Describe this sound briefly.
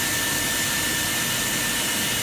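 Bridgeport VMC800/22 vertical machining centre running under power.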